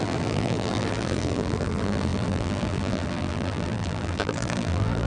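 Passenger train rolling over a steel truss bridge: a steady, loud rumbling rattle. A steady low engine hum sets in near the end.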